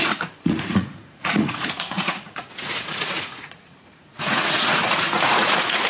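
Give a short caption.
Plastic grocery bag and snack packaging rustling and crinkling as groceries are unpacked. It comes in several short bursts.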